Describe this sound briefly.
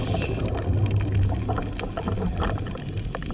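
A scuba diver breathing through a regulator, heard underwater.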